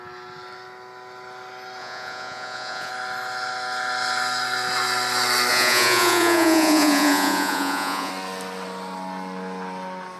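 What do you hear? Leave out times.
Propeller-driven Sukhoi plane flying past.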